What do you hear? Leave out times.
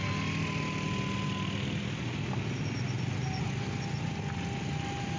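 Many small motorcycle engines idling and creeping along together in a traffic jam, making a steady low drone of overlapping engines.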